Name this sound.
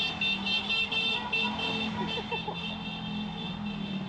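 vehicle horn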